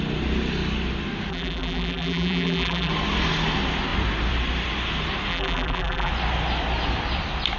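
Steady outdoor rumble of distant road traffic, with a single short click near the end.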